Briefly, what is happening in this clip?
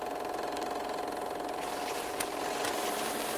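A steady mechanical whirring hum with a constant tone and faint scattered clicks.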